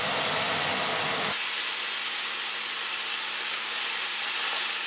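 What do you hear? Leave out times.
Pieces of beef sizzling in hot oil in a frying pan.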